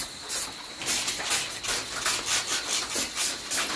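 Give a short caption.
Aerosol spray-paint can hissing in many short, irregular bursts as paint is dabbed onto the cab's metal.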